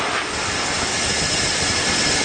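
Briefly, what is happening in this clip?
Sawmill running loudly and steadily: the mill's saw and drive machinery cutting a log, with a steady high whine over the noise.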